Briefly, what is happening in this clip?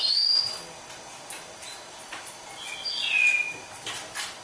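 Caged mule finch (a canary hybrid) singing short twittering phrases in three bursts.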